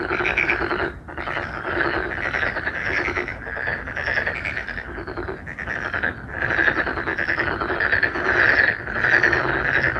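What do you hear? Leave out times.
A chorus of frogs croaking, many short calls overlapping in quick, uneven pulses without a break.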